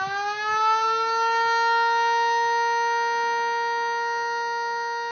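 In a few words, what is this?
siren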